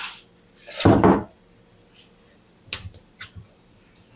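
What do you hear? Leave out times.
Salad-making handling sounds: a short soft rustle of lettuce.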